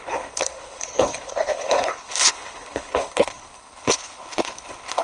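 Light clicks and taps of a stainless-steel watch bracelet being handled, its links knocking together, with two louder knocks about one and three seconds in.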